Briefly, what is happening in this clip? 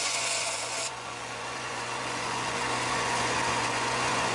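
Vermiculite granules rattling and clicking as they are stirred and tipped in a tub.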